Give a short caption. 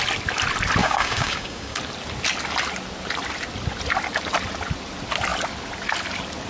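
Hands and feet working through soft mud and shallow muddy water: wet squelching and sloshing with many small scattered splashes and slaps, and a few low thumps.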